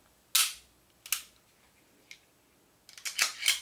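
Sharp metallic clicks of an unloaded H&K P2000SK pistol's slide and action being worked by hand: two single clicks in the first second and a half, then a quick run of clacks near the end.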